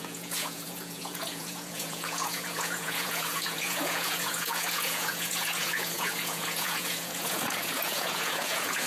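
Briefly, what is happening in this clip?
Water trickling and splashing from an inflow pipe into an aquaponics fish tank, with a steady low hum underneath.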